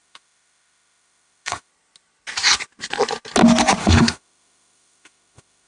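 Handling noise from the camera being picked up and moved: a sharp click, then about two seconds of rubbing and scraping close to the microphone, and a few faint taps near the end.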